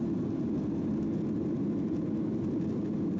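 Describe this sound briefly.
Boeing 737-800's CFM56-7B jet engines at takeoff thrust, heard inside the cabin as a loud, steady, deep rushing noise through the takeoff roll and lift-off.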